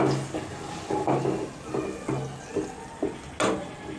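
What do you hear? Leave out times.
A wooden spatula scraping and knocking against a kadai as grated carrot is stirred and fried in ghee, with a faint sizzle underneath. The knocks come irregularly.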